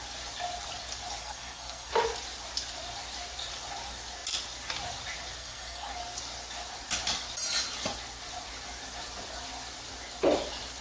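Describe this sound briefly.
Dough rings frying in shallow oil with a faint steady sizzle, broken by several sharp clicks of metal tongs against the pan.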